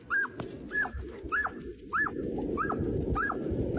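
A dog giving short, high yips, about eight in a row, one every half second or so, each rising then falling in pitch: excited yelping as it sets off on a run on its leash. A low rushing noise builds from about halfway through.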